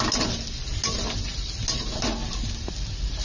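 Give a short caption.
Spiced potato pieces for aloo dum sizzling as they fry in oil in a metal karahi, stirred with a metal spatula that knocks and scrapes against the pan at irregular intervals.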